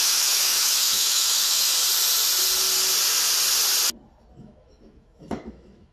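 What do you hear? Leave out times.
Angle grinder with a sanding disc running and sanding a wooden knife handle, a steady high-pitched grinding noise.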